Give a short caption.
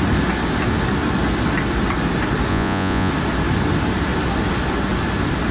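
Steady running din of a French fries processing line: motors, roller conveyors and mesh belts, with a thin steady high whine.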